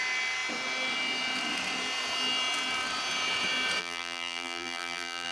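Kitfort KT-529 cordless handheld vacuum cleaner running steadily as it sucks up spilled soil from a tabletop. It makes an even rush of air over a high motor whine of several steady tones, loud like an ordinary vacuum cleaner.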